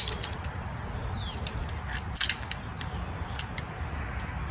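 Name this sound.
metal clamp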